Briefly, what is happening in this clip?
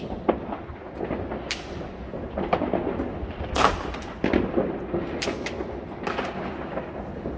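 New Year's Eve fireworks across a city: a continuous distant rumble of bangs and crackles from many rockets and firecrackers.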